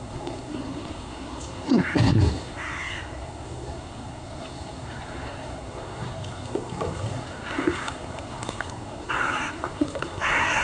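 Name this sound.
crow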